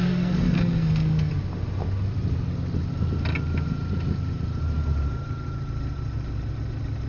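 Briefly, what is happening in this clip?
An off-road 4x4's engine rock crawling, revving up and down unevenly under load.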